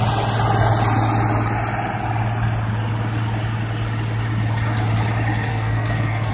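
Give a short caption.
Ursus 1214 tractor's six-cylinder diesel engine running steadily under load while pulling a power harrow and seed drill, a steady low hum that fades gradually as the tractor moves away.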